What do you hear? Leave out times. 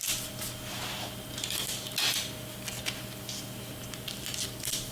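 Clear Scotch tape and stiff cardstock being handled: a few short rips and crinkles as tape is torn off and pressed down across a seam between cardstock sheets.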